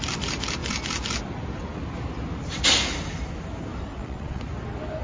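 JR West 287 series electric train standing at the platform before departure. A fast run of clicks, about five a second, stops after a second and a half. About two and a half seconds in comes a short, sharp hiss of compressed air being let out, with a steady low rumble underneath.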